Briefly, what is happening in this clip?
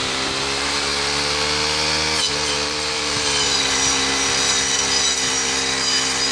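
Two-stroke brush cutter with a toothed saw blade running at high revs while cutting through a large buckthorn trunk; the tooth blade is a bit dull.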